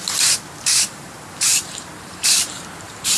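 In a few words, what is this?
spray paint can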